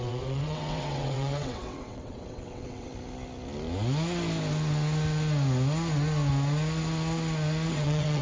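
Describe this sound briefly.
Chainsaw cutting into a tree trunk at full throttle, its pitch sagging and recovering as the chain bites.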